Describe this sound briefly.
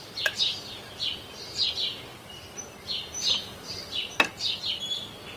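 A spoon clinking and scraping against a white baking dish as spinach stuffing is scooped out, a few sharp clinks spread through, with birds chirping repeatedly in the background.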